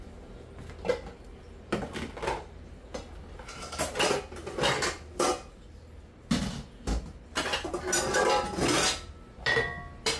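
Metal pots, lids and dishes clattering and clanking as they are handled at a kitchen sink and stacked in a dish rack: a series of irregular knocks, the sharpest about five seconds in, with a short metallic ring near the end.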